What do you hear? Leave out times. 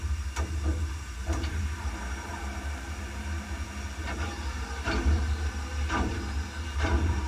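Cab noise of the Peckett & Sons industrial steam locomotive Ashington No.5 running: a steady hiss of steam over a low rumble, with scattered clanks and knocks.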